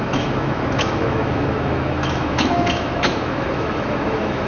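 Subway station ambience: a steady low hum with scattered sharp clicks and taps, irregularly spaced.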